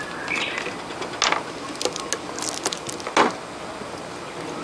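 Two sharp knocks about two seconds apart, with lighter clicks and clinks between them: cookware being handled and set down on a camp table.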